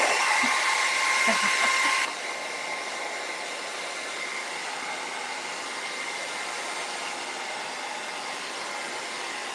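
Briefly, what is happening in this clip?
Handheld hair dryer blowing to dry freshly painted dots.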